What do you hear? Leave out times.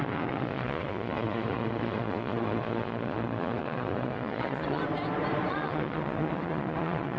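A jet aircraft passing low overhead.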